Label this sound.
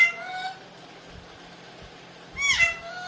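parakeet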